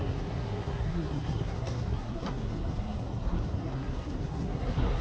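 Cabin sound of a Hino AK8 bus driving at speed: the diesel engine runs with a steady drone under road and tyre noise, and a few light rattles come from the bus body.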